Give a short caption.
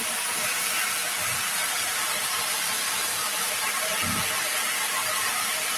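Steady sizzle of food frying in a pan.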